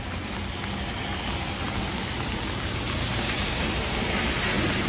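Steady rain falling, with the hiss of city traffic on wet streets underneath, building slightly over the few seconds.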